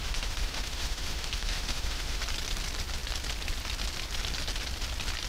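Rain falling and dripping on the leaves of forest undergrowth: a steady, irregular patter of many small ticks over a faint low hum.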